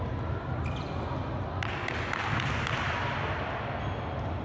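Steady background noise of a basketball game in a large gym, with a quick run of five sharp taps about a quarter second apart about halfway through.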